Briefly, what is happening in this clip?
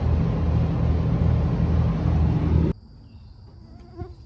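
A loud, steady, buzzing roar with a pulsing low hum, as from the gas burner under a crawfish boiling pot.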